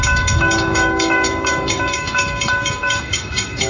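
Railroad crossing warning bells clanging rapidly and steadily, several strikes a second, as the crossing signals flash. A distant train horn sounds about half a second in and again near the end.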